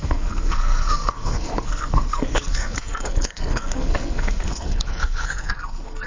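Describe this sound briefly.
Frozen hawthorn fruits being bitten and chewed: a dense run of crisp, crunchy cracks as the icy berries break between the teeth.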